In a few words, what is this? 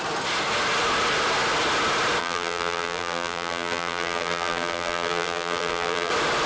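processing machine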